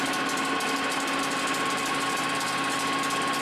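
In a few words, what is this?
lathe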